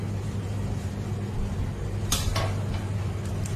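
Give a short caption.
A steady low hum.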